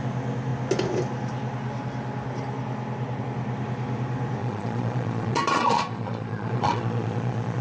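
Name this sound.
dishes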